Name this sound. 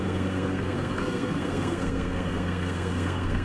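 combine harvester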